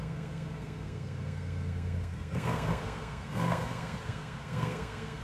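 2020 Bentley Continental GT's engine running just after a cold start, first at a steady high idle, then revved in three short throttle blips in the second half.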